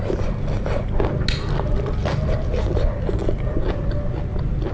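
Close-miked chewing of a person eating, with irregular sharp mouth clicks and smacks.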